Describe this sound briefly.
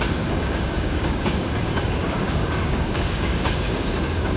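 Freight train of covered hopper wagons rolling past at close range: a steady rumble of steel wheels on rail with clicks as the wheels cross the rail joints.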